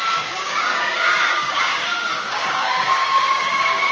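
A crowd of schoolchildren cheering and shouting on the runners in a sports hall, many high voices overlapping without a break.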